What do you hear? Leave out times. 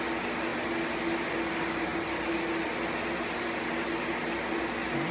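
Screw air compressor running with a steady hum over a broad hiss.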